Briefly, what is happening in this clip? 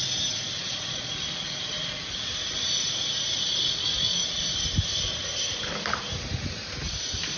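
Steady, high-pitched rattling drone of insects.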